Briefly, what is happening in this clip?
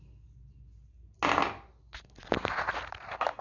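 Rustling and scraping close to the microphone as the phone recording it is handled and repositioned.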